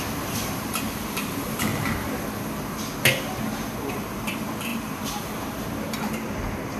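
Metal spatula clinking and scraping against a large pan of frying oyster omelette, with one sharp clank about three seconds in, over a steady frying hiss.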